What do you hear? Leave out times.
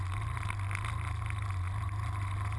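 Yamaha ATV engine running close to the microphone while riding over rough, wet ground.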